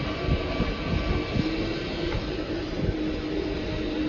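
Hot-air rework station blowing steadily, a low rush of air with a faint steady hum, while it reflows the solder under a new USB-C charging port on a phone's charging board.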